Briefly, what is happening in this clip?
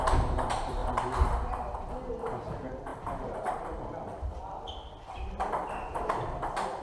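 Table tennis balls clicking off bats and tables at several tables at once, a fast, irregular ticking that never stops, with indistinct voices around the hall.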